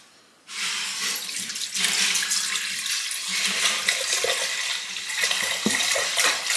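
Mulled red wine poured in a steady stream into a cooking pot, the pour starting under half a second in.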